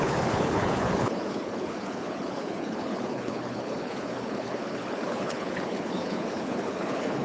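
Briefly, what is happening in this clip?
Sea waves surging and washing against a rocky shore.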